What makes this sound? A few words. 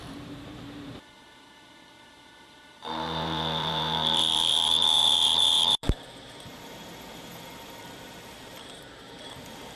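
milling machine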